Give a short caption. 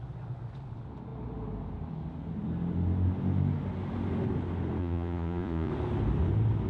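A BMW E9x M3's V8 revs up as it pulls away.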